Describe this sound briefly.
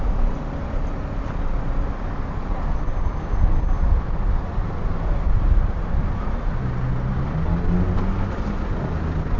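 Street traffic.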